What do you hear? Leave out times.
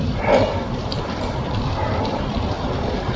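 Steady low rumble of a bicycle being ridden on a paved path: wind on the microphone and tyres rolling.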